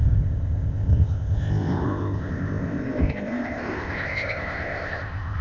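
McLaren supercar accelerating hard from low revs: the engine note climbs steadily, dips briefly about two and a half seconds in, then climbs again. Tyre noise hisses over the engine as the car pulls away.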